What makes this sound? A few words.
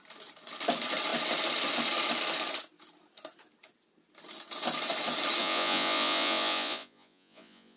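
sewing machine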